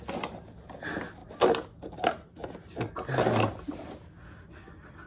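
Light, irregular taps, knocks and scuffs of paper cups as a cat steps into and across rows of them standing on the floor.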